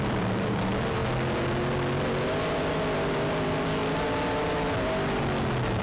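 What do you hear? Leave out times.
Dirt-track modified race car's V8 engine heard from inside the car at race speed, constantly very loud.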